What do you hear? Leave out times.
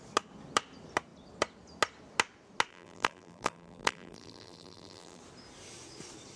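Wooden stakes being driven into the ground with a hatchet.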